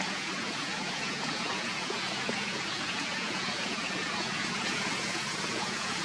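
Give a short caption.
Steady heavy rain falling on forest foliage, an even hiss throughout.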